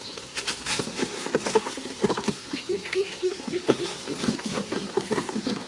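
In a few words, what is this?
dry leaves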